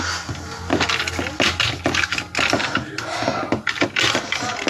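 Irregular clicks and knocks of a toy model bus and small objects being handled and moved on a wooden desk, a few of them sharp and loud, over a low hum that fades out about two seconds in.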